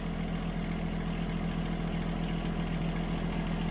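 Compact tractor engine running steadily while the front loader's hydraulics tilt the bucket forward to dump.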